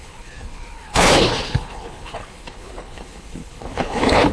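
A single rifle shot about a second in, sharp and very loud, with a brief echo trailing off. Before it come faint high squealing calls that fall in pitch, and near the end a burst of rustling and clicking handling noise.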